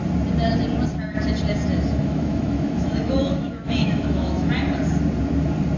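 A woman's voice talking to an audience, heard over a steady low rumble of room machinery.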